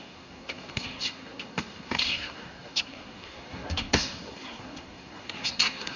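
Boxing-ring sounds: boxers' shoes squeaking and scuffing on the canvas, with sharp thuds of punches, the loudest about three and a half seconds in, over steady arena crowd noise.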